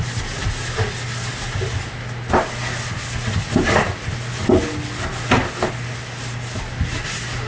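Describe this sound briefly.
A sponge scrubbing a stainless steel kitchen sink, soft rubbing broken by several sharp taps and knocks on the metal. A faint, steady low hum runs underneath.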